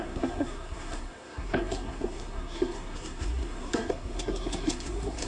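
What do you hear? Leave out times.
Small clicks, taps and knocks of a metal paper towel holder being assembled by hand, its tube and rod knocking against the base as the parts are fitted together.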